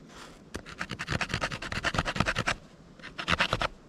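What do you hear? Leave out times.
Stone flake scraping at a dry grass tree flower stalk being shaped into a fire-making hand drill: several bursts of quick, rasping strokes with short pauses between.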